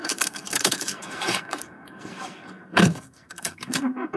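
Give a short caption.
BMW key fob and the keys on its ring jangling and clicking as they are handled at the ignition slot.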